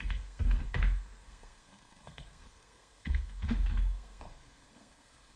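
Computer keyboard keystrokes in two short bursts, about half a second in and again about three and a half seconds in, as numbers are typed.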